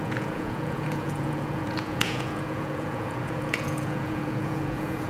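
Whiteboard markers being handled, giving four sharp light clicks, the loudest about two seconds in, over a steady low hum in the room.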